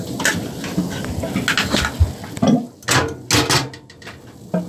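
Hand can opener working on a tuna can, and the tuna worked out into a plastic bowl: a string of short, irregular metallic clicks and scrapes.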